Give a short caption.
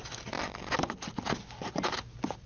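Irregular metallic scraping, rubbing and clicking inside an air handler's squirrel-cage blower housing as the unplugged blower wheel is handled by hand, checking what is rubbing; something is caught in the wheel.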